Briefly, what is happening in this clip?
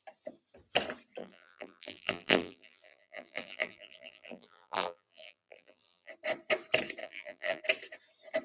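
A small chisel pushed by hand through the waste of a halving joint, shaving off the wood in a series of short, irregular cutting and scraping strokes with brief pauses between them.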